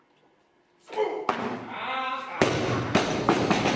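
Shouting voices as a snatch is lifted, then a loaded barbell with rubber bumper plates is dropped onto the lifting platform with a heavy crash, knocking a few more times as it settles. The lift is a failed snatch, ruled no lift.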